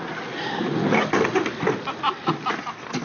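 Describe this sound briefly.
Kick scooter wheels rolling over asphalt, with scattered knocks and clatter of scooters on the skate park ramps.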